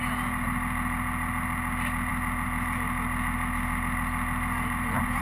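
Dodge pickup's Cummins straight-six turbodiesel idling steadily, heard from inside the cab, with a single sharp click about five seconds in.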